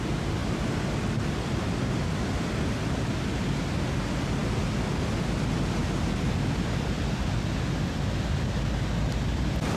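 Steady rush of water pouring over a river dam's spillway. About nine seconds in it becomes suddenly louder and brighter.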